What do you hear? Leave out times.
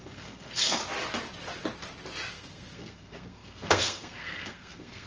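Boxing gloves landing punches in heavyweight sparring.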